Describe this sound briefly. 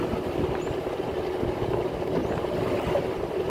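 Honda motor scooter riding in town traffic: steady engine running with road and wind noise.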